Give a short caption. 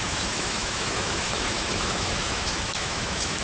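Water trickling and dripping onto crumpled plastic wrap, making a steady rain-like patter with scattered sharper drip ticks.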